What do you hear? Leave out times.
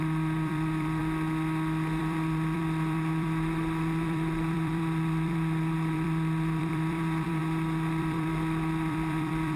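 Multiplex Cularis RC glider's electric motor and propeller running at a steady throttle, a loud constant drone with a higher whine over it, heard from a camera on board the plane, with air rushing past.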